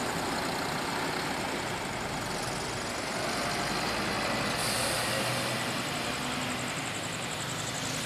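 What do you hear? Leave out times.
Scania K410 high-decker bus engine running as the bus drives off, over steady traffic noise.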